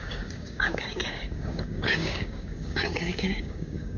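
A large dog snuffling and blowing air through its nose into a leather couch cushion: about four short breathy bursts.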